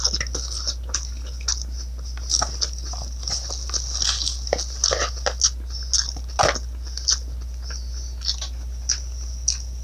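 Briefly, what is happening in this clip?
Fork stirring and tossing a salad of crisp lettuce and croutons in a bowl: crisp crackling and crunching with scattered sharp clicks of the fork on the bowl.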